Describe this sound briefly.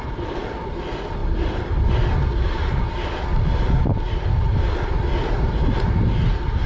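Wind rushing over the camera microphone of a time-trial bicycle ridden on asphalt, mixed with tyre noise on the road, with a faint steady whine underneath.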